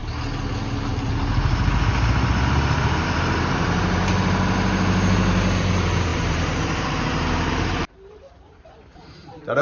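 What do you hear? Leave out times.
Tata tipper truck's diesel engine running while its bed is raised to tip a load of soil.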